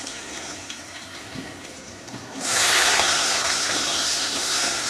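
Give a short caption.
Cubed potatoes sizzling as they fry in hot oil in a wok. The sizzle eases off.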